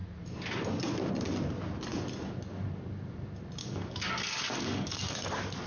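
Rustling with irregular light metallic clinks from handcuffs and their shackle chain moving, loudest a little before the end, over a steady low hum.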